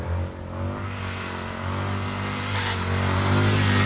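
Motorcycle engine running steadily while the rider holds a wheelie, getting louder over the last couple of seconds as the bike comes toward the microphone.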